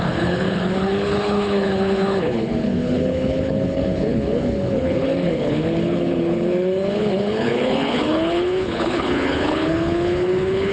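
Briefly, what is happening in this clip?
Suzuki GSX-R inline-four sport bike engine at race revs, heard from on board with wind rush, its pitch stepping with gear changes and throttle.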